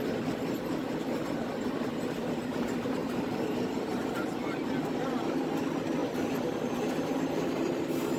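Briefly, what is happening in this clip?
Heavy truck running at highway speed, heard from inside the cab: a steady engine drone with road and tyre noise.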